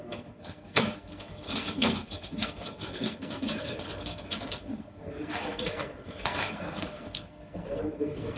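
Cable connectors, plastic tubing and fittings being handled and fitted at a UV inkjet printer's metal panel, giving faint irregular small clicks and rattles.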